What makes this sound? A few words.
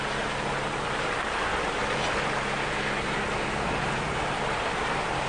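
boat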